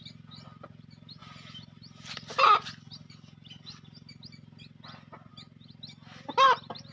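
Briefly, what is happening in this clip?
Chickens calling.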